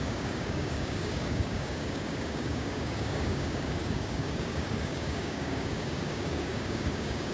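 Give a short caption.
Huibang Falls, a tall mountain waterfall, plunging steadily into a rock pool: an even, unbroken rush of falling water.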